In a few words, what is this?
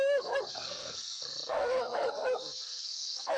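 dog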